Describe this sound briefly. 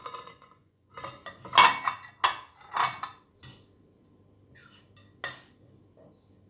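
A metal spoon clinking and scraping against a ceramic plate while mixing a crumbly filling of curd cheese and parsley.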